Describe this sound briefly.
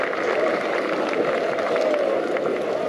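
Indistinct voices over a steady background din, with no clear words.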